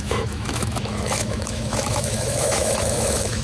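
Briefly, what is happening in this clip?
Rottweiler gnawing and licking a pumpkin, with short crunches and scrapes of teeth on the rind, over a steady low background hum.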